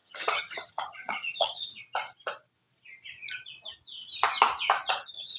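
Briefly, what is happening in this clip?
Roosters crowing and chickens clucking.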